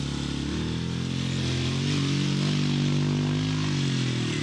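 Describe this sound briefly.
A small ATV (four-wheeler) engine running under load, its pitch rising and falling over and over as it is driven around the poles pulling an arena drag.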